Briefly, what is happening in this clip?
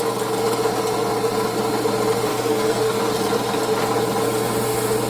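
Drill press running steadily with a hum, its hole saw fed down into a plywood disc to cut a round hole.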